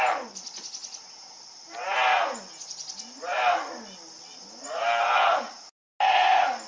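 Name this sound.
black bear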